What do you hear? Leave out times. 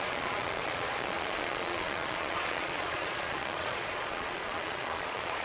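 Freight train rolling past close by.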